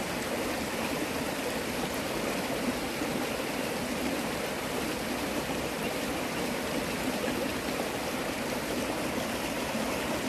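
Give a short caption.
Creek water rushing steadily over rocks in shallow rapids.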